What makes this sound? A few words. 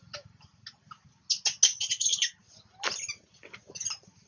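dry leaves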